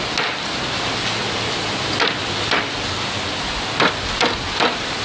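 A metal meat-tenderizer mallet knocking down onto garlic cloves on a wooden chopping board, crushing them: six sharp knocks at uneven intervals, three of them close together near the end.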